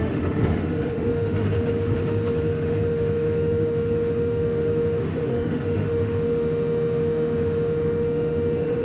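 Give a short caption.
Hidromek HMK 102S backhoe loader running under load from the cab while the backhoe digs, its diesel engine and hydraulics making a steady drone with a constant whine.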